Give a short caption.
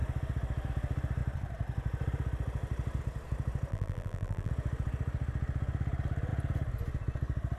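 TVS Ronin 225's single-cylinder engine running as the motorcycle is ridden, with steady low engine note.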